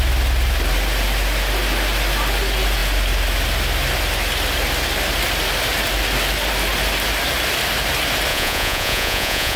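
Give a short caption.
Heavy rain pouring onto a flooded street, a steady hiss.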